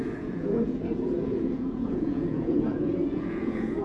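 Spanish-language film soundtrack playing from a large gallery screen: a voice speaking or singing, continuous and wavering, heard with the echo of the exhibit room.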